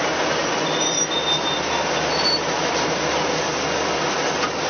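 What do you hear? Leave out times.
Steady, dense industrial din: crawler bulldozers' diesel engines running and steam hissing off hot slag, while a string of slag ladle wagons rolls slowly along the track with brief high wheel squeals.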